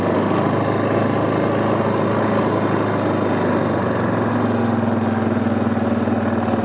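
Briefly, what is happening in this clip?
Quad bike engine running steadily, a constant low hum.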